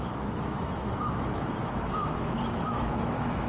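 A crow cawing repeatedly: a series of short caws about a second apart, over a steady rush of road traffic.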